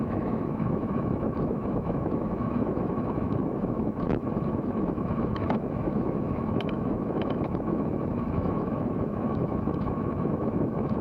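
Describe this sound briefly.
Steady rush of wind and road noise on a bicycle-mounted action camera riding at about 25 mph, with scattered sharp clicks and knocks.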